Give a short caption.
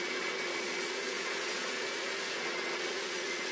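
Upholstery-cleaning wet vacuum running steadily, a rushing suction noise with a steady motor hum and a higher whine, as its nozzle is drawn over a wetted fabric sofa seat to extract the washing water.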